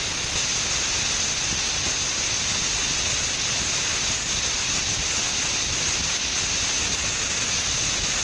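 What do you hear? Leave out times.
Loud, steady rush of wind over the microphone of a camera mounted on a moving motorcycle, a hiss that stays even throughout.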